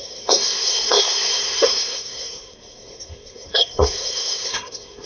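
Beef pieces sizzling in a very hot wok while a metal spatula knocks and scrapes against the pan about seven times, turning the pieces over to sear.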